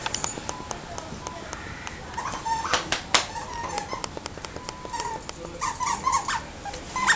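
A dog's claws clicking on a tile floor, then a squeaky fish toy squeaking as the dog chews it, a few quick squeaks at a time, first a little after two and a half seconds in and again from about five and a half seconds in.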